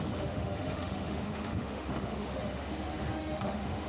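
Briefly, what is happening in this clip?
Diesel engines of a crawler excavator and a small Isuzu dump truck running steadily, with a droning whine and a few sharp knocks.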